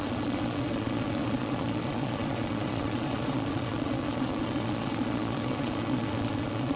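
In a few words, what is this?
drone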